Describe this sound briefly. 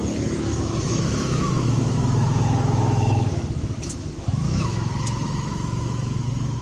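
Motor vehicle engines going by.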